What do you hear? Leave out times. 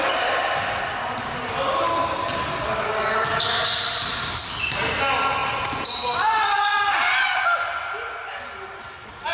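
Basketball bouncing on the wooden floor of a gym during a pickup game, with the players' voices in the large hall throughout.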